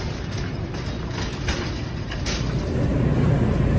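Wheels of a wire shopping cart rolling over a concrete store floor: a steady low rumble that grows a little louder toward the end, with a few faint clicks.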